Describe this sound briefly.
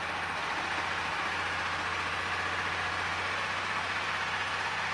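Honda CBR300R's single-cylinder engine idling steadily.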